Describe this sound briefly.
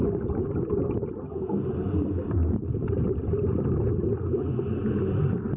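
Muffled underwater noise through a camera housing: a steady low rumble.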